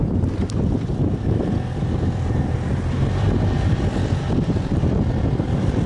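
Snowmobile engine running steadily while one snowmobile tows another on a tow strap through snow, with wind buffeting the microphone.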